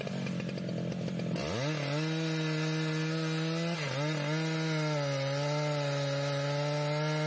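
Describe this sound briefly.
STIHL MS 881 chainsaw's 121.6 cc two-stroke engine at full throttle, sawing into a teak trunk.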